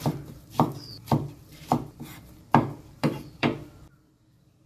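Cleaver chopping Vietnamese pork roll (giò lụa) into thin strips on a wooden chopping board: a steady run of knocks of the blade on the wood, about two a second, stopping about three and a half seconds in.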